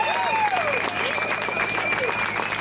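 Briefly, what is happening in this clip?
Crowd applauding at an outdoor rally.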